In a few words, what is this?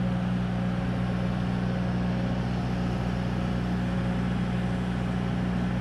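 boat hoist engine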